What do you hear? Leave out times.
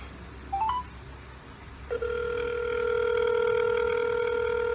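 Smartphone on speakerphone playing the ringback tone of an outgoing call.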